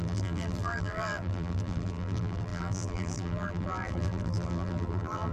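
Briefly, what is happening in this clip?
Steady low rumble of road and engine noise heard inside a car cruising on a freeway. A voice is heard briefly a few times.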